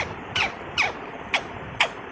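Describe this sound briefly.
Indian ringneck parakeet calling.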